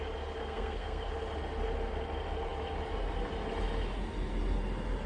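Pair of Class 158 diesel multiple units standing with their underfloor diesel engines running: a steady drone with a held whine.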